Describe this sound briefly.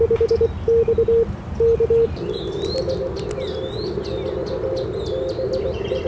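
Morse code on 20-metre CW through an Icom IC-705: a loud keyed tone of about 500 Hz.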